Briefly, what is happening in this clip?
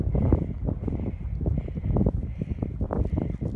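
Strong gusty wind buffeting the microphone: an uneven low rumble broken by many short knocks and pops.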